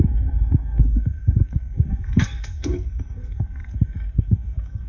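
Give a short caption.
Pot of thick chili being stirred with a wooden spoon, giving many soft, low, wet thuds.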